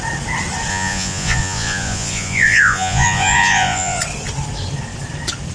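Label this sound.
rooster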